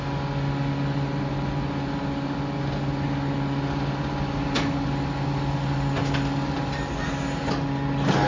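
Electric Crown reach truck humming steadily, a low drone with a higher whine over it, as it works with its mast raised high among the pallet racks. There is a light click about four and a half seconds in.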